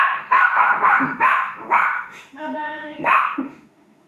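A dog barking: about six quick barks in the first two seconds, a longer drawn-out call holding one pitch, then one more bark.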